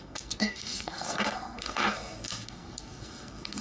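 Square sheet of origami paper being folded and pressed flat against a wooden tabletop: a run of crisp, irregular paper crackles and light taps, the loudest a little past halfway.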